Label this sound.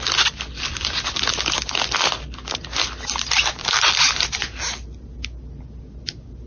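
card pack wrapper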